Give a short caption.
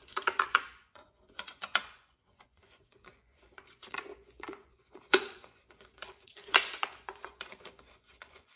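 A T20 Torx screw being unscrewed by hand from a headlight assembly: irregular clicks and scraping of the driver and screw, in uneven clusters with short pauses.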